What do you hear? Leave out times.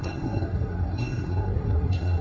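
Santa Fe EMD FP45 diesel locomotive's 20-cylinder engine running steadily with a deep rumble as it pulls passenger coaches past.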